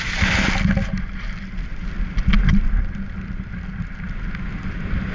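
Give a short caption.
Skis cutting through deep powder snow, a steady rushing hiss with wind on the microphone, swelling in three surges as powder sprays up over the camera.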